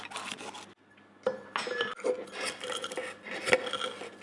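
A kitchen knife chopping lemongrass on a plastic cutting board, a few quick strokes. From about one and a half seconds in, the lemongrass is bashed in a stainless steel cocktail shaker tin: repeated knocking and grinding, with the tin ringing.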